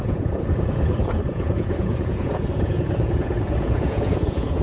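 A fishing boat's engine running steadily, with wind on the microphone.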